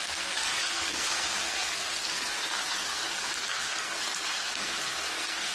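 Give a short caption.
Chicken pieces and sliced onions sizzling steadily in a hot frying pan, stirred with a silicone spatula.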